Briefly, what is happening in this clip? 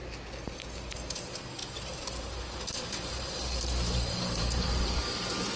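LGB G-scale garden railway train running on its track, wheels clicking over the rail joints with a steady rattle.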